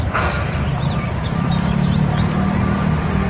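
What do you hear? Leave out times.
Urban park ambience: a steady low rumble of city traffic under birds chirping and whistling.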